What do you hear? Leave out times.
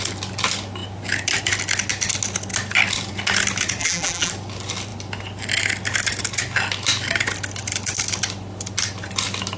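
Utility knife blade shaving a dry bar of soap coated in green paint and varnish. It makes a fast, irregular run of crisp, crackly scrapes with short pauses between strokes as curls and crumbs of soap break away.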